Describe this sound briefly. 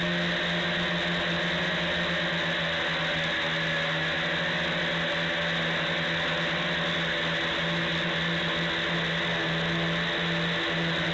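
Multirotor drone's electric motors and propellers droning steadily, heard from a camera mounted on the craft itself. The pitch wavers slightly a few times as the throttle changes.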